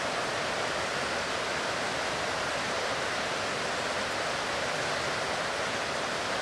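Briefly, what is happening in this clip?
Heavy rain falling in a dense, steady hiss that does not change.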